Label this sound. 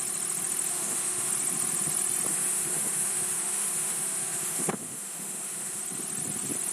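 aircraft engine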